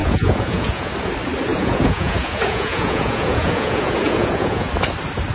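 Muddy floodwater rushing through a street as a steady torrent, with gusts of wind rumbling on the microphone.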